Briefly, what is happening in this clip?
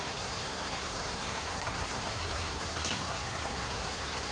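Small muddy stream running steadily, a constant rush of flowing water, with a few faint clicks.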